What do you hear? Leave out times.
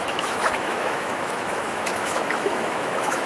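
River current rushing and rippling steadily around an inflatable packraft canoe.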